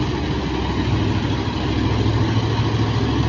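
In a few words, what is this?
truck engine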